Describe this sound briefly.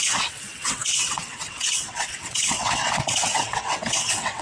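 Split firewood sticks knocking and clacking against each other as they are laid on a stone fire ring, with rustling from a leather work glove.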